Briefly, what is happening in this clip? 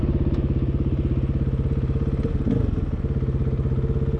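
KTM 450 EXC's single-cylinder four-stroke engine idling steadily with the bike standing still.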